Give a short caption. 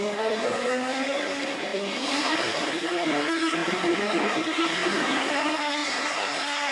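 Two drag-racing cars' engines revving hard during their burnouts, pitch rising and falling repeatedly.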